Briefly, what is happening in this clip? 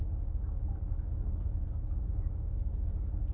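KiHa 48 diesel railcar's engine heard from on board: a steady low idle.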